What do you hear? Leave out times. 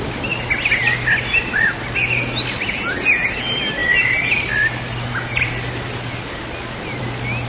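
Small birds chirping and twittering in short bursts over a faint, steady low hum.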